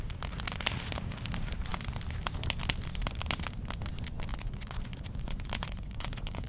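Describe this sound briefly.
Wood campfire burning, crackling with many irregular sharp pops and snaps over a steady low rumble.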